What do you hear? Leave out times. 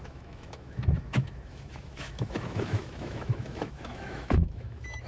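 A large saloon car being closed up and got into: a run of clicks and knocks.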